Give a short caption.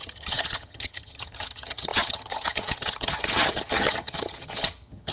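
Wrapper of a 2011 Playoff Contenders football card pack being torn open and crumpled by hand.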